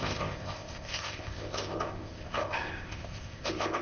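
Guinea pigs, a mother and her newborn pup, stirring in hay bedding: a few short, scattered rustles over a faint steady hum.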